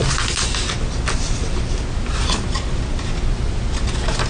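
Origami paper being handled and creased by fingers: faint rustling with a few short, crisp ticks scattered through.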